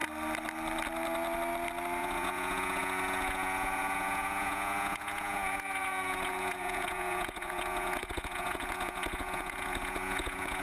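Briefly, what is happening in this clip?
Kawasaki Ninja 250's small parallel-twin engine running at high revs at track speed, heard from a camera on the bike.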